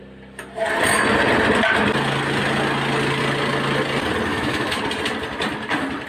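A 7.5 hp single-cylinder petrol go-kart engine revved up by hand at the throttle lever: it picks up about half a second in, runs loud at high revs for around five seconds, and drops back to idle near the end.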